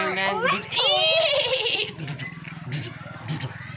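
Playful voice sounds during a piggyback game: a high squealing cry that slides down in pitch about a second in, then quieter vocal noises.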